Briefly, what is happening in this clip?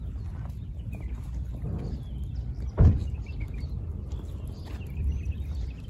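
A goat herd grazing and walking over stony ground, against a low steady rumble.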